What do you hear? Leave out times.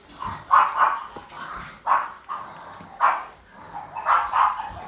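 An adult dog.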